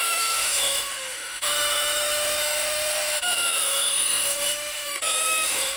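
Corded compact circular saw running at speed and cutting through thin panels, in several short passes spliced together. The motor's steady whine sags and winds down at the end of a couple of passes.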